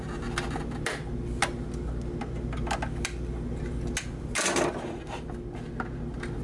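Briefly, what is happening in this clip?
Small clicks and taps of fingers and fingernails on a 1/24-scale diecast model car as its trunk lid is worked open, over a steady low hum.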